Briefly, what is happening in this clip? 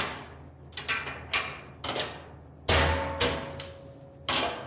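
Steel balusters being set one after another into the grooves of a steel railing welding jig.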